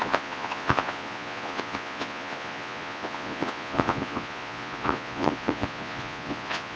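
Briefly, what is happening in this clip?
Scattered sharp clicks and light knocks of a plug-in voltage protector's plastic housing and circuit board being handled and fitted back together.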